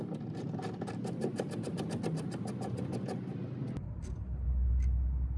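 Ratchet socket wrench on a 10 mm mounting bolt of the side mirror, clicking rapidly as it is worked back and forth, then stopping abruptly about four seconds in. After that a steady low rumble takes over and is the loudest sound.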